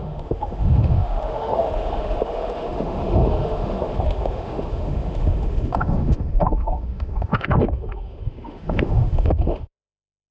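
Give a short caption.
Underwater sound of the open sea: a steady rumble of water against the camera, with scattered clicks from wild dolphins.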